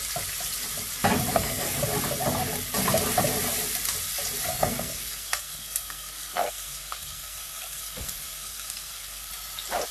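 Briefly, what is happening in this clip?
Sliced onions sizzling in hot oil in a frying pan, stirred with a silicone spatula that knocks and scrapes against the pan now and then.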